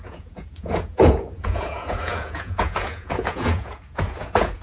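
Metal shower pan netting rattling and scraping as it is pressed and formed by hand against the concrete floor, with scattered light clicks and one sharp knock about a second in.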